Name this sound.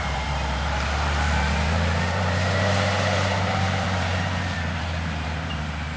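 tractor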